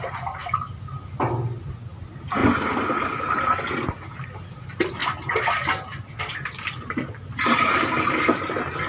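Liquid fertilizer solution being poured from a plastic scoop into a plastic watering can, in several pours of a second or two each, with splashing and clatter between as the scoop is dipped into a steel drum to fill the can.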